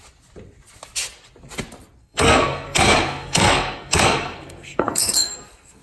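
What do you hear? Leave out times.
Hammer blows on the front hub and steering knuckle of a Yamaha Grizzly 660 ATV, knocking the seized parts loose.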